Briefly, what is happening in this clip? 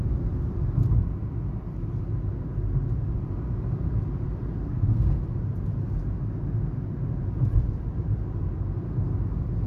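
Car cabin noise while driving: a steady low rumble of the engine and tyres on the road. There are a few brief louder bumps along the way.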